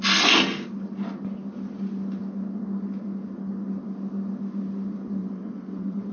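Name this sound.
ash scoop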